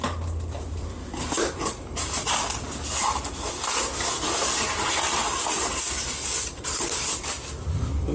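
A cardboard coffee-mug box being handled and opened by hand: scattered clicks and taps with short crinkling rustles of packaging, over a steady low hum.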